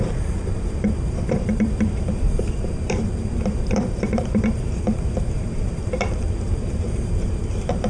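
Irregular light clicks and taps of a paintbrush against a clear plastic shipping cup as it prods a tarantula in its paper-towel packing, a few taps louder than the rest.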